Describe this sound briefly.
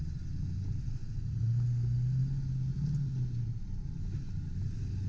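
A 1999 Ford F-250 Super Duty's 7.3-litre V8 turbo diesel running under way, a steady low rumble.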